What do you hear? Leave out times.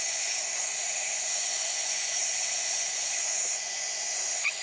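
Hand-held hair dryer blowing steadily, a high airy hiss, used to set super glue on a wooden joint.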